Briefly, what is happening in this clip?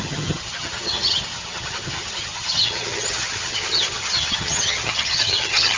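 Adult Australian Shepherd panting in the heat, in short repeated breaths, with birds chirping.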